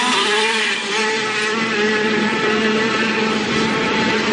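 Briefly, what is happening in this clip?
Classic 50cc two-stroke motocross bikes racing, their engines revving up and down with a wavering, rising-and-falling pitch, often more than one engine at a time.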